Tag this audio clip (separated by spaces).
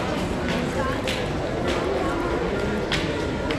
aeroplane air-conditioning airport ambience announcement boarding crowd cutlery departures field-recording flight footsteps interior luggage manchester noise passengers people plane restaurant terminal transport voice